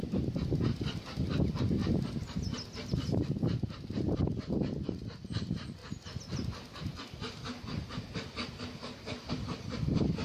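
BR Standard Class 4MT 4-6-0 steam locomotive 75078, a two-cylinder engine, approaching with a quick, even exhaust beat, with gusts of wind buffeting the microphone.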